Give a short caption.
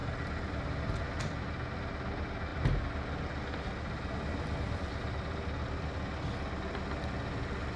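Engine of a ride-on pitch roller idling steadily.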